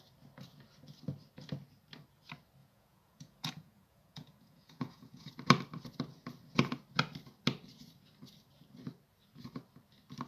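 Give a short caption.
A hand screwdriver turning the small screws of a Makita cordless impact driver's plastic housing: irregular scratchy clicks and taps.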